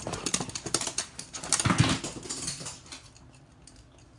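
Toy poodle's claws clicking and pattering quickly on a hard floor, with a thump about two seconds in; the ticking dies away after about three seconds.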